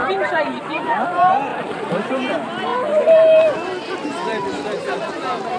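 Overlapping voices of children and adults chattering and calling out, with no clear words and one drawn-out call midway.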